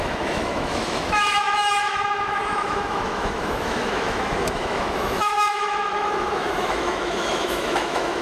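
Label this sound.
subway train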